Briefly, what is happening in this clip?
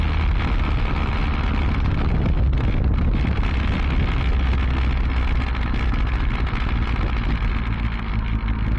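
Yamaha R1 RN19 inline-four engine, running through an Akrapovic silencer without a catalytic converter, heard from on the bike while it rides at low speed.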